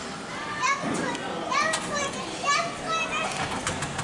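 Children's voices: high-pitched calls and chatter, repeated from about a second in.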